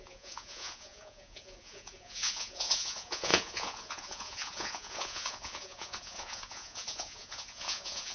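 Miniature schnauzer puppies playing. Low, wavering grumbling vocalisations come in the first couple of seconds, then scuffling, tapping and clattering as they wrestle on a hard floor, with one sharp knock about three and a half seconds in.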